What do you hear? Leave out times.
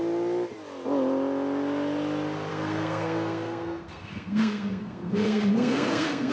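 Porsche 911 rally cars at full throttle, one after another, their flat-six engines revving hard and shifting up through the gears.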